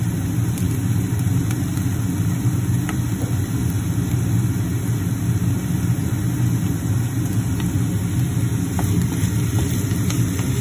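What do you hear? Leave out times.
Diced onions frying in a stainless steel saucepan with a steady sizzle, stirred with a wooden spoon that taps and scrapes faintly against the pot.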